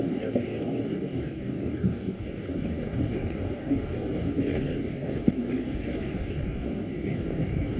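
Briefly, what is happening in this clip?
Muffled underwater noise heard through a camera's waterproof housing: a steady low rush and rumble with occasional bubbling from the scuba divers' exhaled air.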